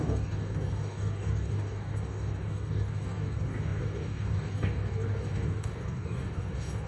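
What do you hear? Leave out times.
Inside a moving Mercedes-Benz Ayco Magno Sport G1 city bus: the engine runs with a steady low drone, mixed with road noise and a few light rattles and clicks from the body.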